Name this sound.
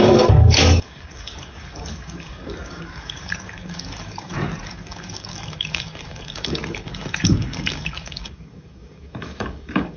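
oven door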